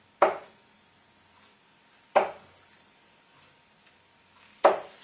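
Three darts striking a Winmau Blade 4 bristle dartboard one after another, about two seconds apart, each a sharp thud.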